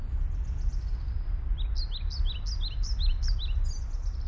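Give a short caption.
Wild songbirds calling, with three runs of quick descending chirps and softer chatter between them, over a steady low rumble.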